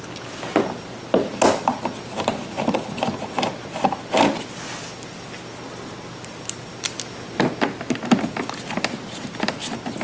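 Scattered small clicks and knocks of screws and a screwdriver being handled and fitted into a generator's side panel, the sharpest about one and a half seconds in, with a quiet stretch in the middle.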